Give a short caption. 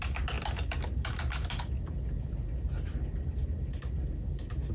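Typing on a computer keyboard: quick runs of keystrokes in three bursts.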